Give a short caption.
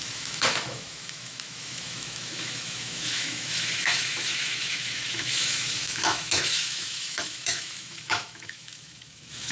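Thin pork slices frying in hot oil in a metal wok, sizzling, while a metal spoon stirs them and scrapes and clinks against the pan in irregular sharp taps.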